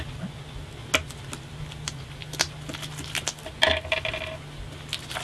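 A stack of trading cards handled on a wooden tabletop: scattered light taps and clicks as the stack is squared and set down, over a low steady hum. A short high tone sounds briefly about four seconds in.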